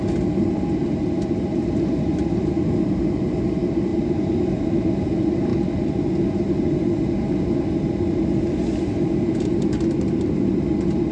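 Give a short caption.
Cabin sound of a Boeing 737-800 taxiing, its CFM56-7B engines and the airframe giving a steady, even rumble.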